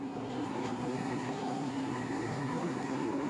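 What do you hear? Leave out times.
JCB 3DX backhoe loader's diesel engine running steadily under load while the backhoe digs in wet mud.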